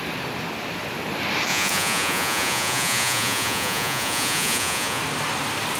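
Steady roar of city road traffic, with a hiss that swells about one and a half seconds in and holds.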